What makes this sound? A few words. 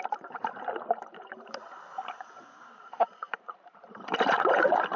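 scuba regulator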